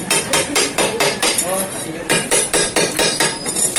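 Chipping hammer rapping on a fresh weld bead between metal tubes, knocking off the slag: quick sharp metallic taps, about four to five a second, with a short pause partway through.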